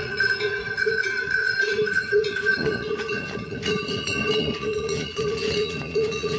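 Yak neck bells clanking and ringing steadily as pack yaks walk. From about three seconds in, hooves tramping on the snowy trail join in.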